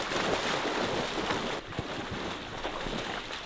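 Loud, steady rushing noise of wind buffeting the microphone, mixed with the rustle of people moving through marsh reeds. It eases slightly about one and a half seconds in.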